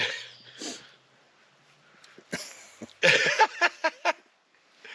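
A man laughing heartily in short, choppy bursts, loudest about three seconds in.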